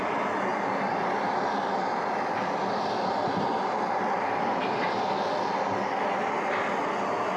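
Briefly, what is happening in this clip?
Handheld gas torch burning with a steady hiss as its flame chars the pine stair steps.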